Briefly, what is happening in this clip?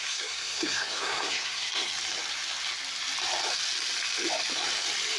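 Diced potatoes sizzling in oil in a kadai, stirred with a slotted spoon that scrapes and clicks against the pan a couple of times.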